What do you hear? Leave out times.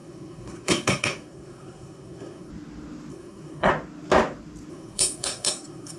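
Short plastic clicks and taps in a few quick clusters, as small plastic toy figures and a clear plastic tub are handled.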